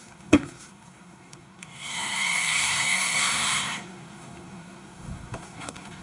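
A short click, then a hiss of about two seconds as air is drawn hard through an e-cigarette's atomizer on one long pull, followed by soft low breathy puffs as the vapour cloud is blown out.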